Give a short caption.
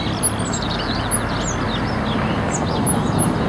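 Male pied flycatcher singing short phrases of high, quick notes, mixed with other birdsong, over a steady low mechanical hum.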